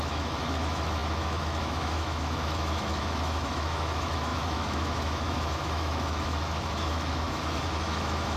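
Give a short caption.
John Deere 4440 tractor's turbocharged six-cylinder diesel engine running at a steady speed under load, pulling a planter; a constant low drone with no change in pace.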